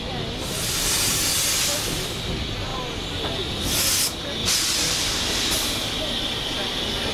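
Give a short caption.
Austerity 0-6-0 saddle tank steam locomotive running slowly past alongside the coaches during its run-round.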